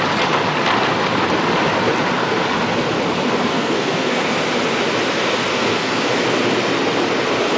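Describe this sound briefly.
Automatic car wash heard from inside the car: water spray and spinning cloth brushes sweeping over the windshield and body make a loud, steady rushing noise.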